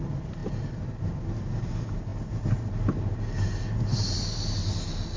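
Steady low rumble of a car's engine and tyres heard from inside the cabin while driving slowly, with a few light knocks and a short burst of hiss about four seconds in.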